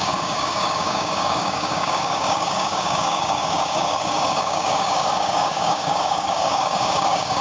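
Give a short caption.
Homemade used-oil stove burner running at full flame, a loud, steady rushing noise of the burning oil and air.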